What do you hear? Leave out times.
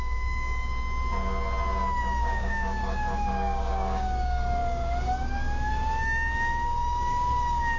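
Fire truck siren on a slow wail, heard from inside the cab over a steady low engine and road rumble.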